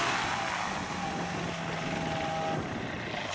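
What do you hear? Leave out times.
Light ski-plane's propeller engine running at high power, its pitch rising and falling as the throttle is worked, with heavy propeller wash. The plane is straining to taxi through sticky mud and snow.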